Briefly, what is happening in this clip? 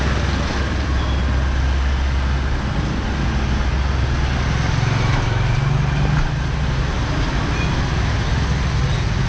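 Street traffic of motor scooters riding past close by, with a steady low rumble.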